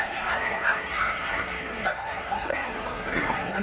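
Laughter mixed with speech from a live comedy stage play, with a run of short rising laughs in the first second and a half.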